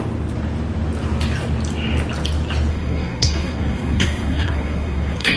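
Wet squishing and small clicks of hands picking through a seafood boil in plastic bags and pulling meat from crab legs, with a sharper click near the end.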